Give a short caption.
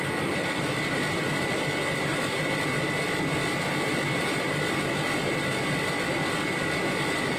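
Rolled-ice-cream machine's refrigeration unit running: steady whir of its condenser fan and 1 pk R32 compressor, with a steady high whine over it, as it holds the cold plate well below freezing.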